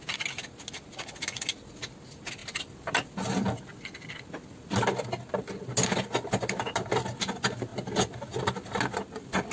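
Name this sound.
plastic parts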